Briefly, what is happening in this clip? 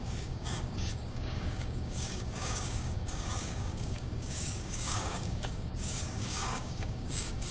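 Felt-tip marker drawn across paper in a rapid series of short strokes, outlining a zigzag shape.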